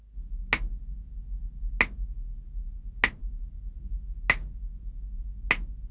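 Five finger snaps at a slow, even tempo, about one every second and a quarter, over a faint low hum.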